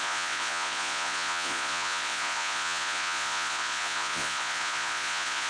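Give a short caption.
Chicken drumsticks sizzling in hot oil in a frying pan, a steady hiss.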